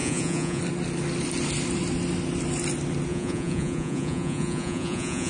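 A steady, low engine hum with small waves washing on the sand.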